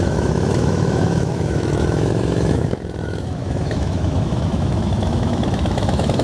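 Motorcycle engines running at low speed with a steady deep rumble. One engine note climbs for a second or so, and the level dips briefly about three seconds in.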